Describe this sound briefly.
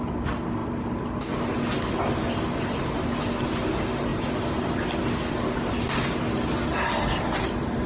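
Metal fork clinking and scraping against a ceramic bowl while eating.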